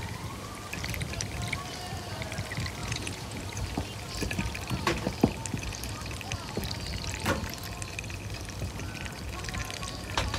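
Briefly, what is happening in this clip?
Ducklings feeding, their bills giving scattered sharp taps and dabbling sounds against the feed and floor, with faint soft calls.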